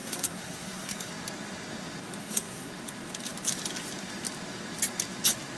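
Steady low hum of a car's interior with a few faint, sharp clicks and rustles scattered through it.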